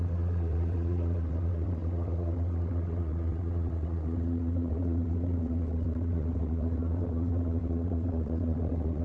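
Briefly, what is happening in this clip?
Boat's outboard motor running under way with a steady drone.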